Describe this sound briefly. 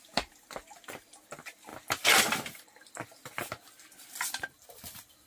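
Scattered footsteps and knocks of firewood being handled and laid under an iron trivet on a hearth.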